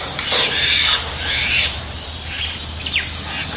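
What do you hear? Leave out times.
Birds chirping and calling in short, high notes over a steady outdoor background.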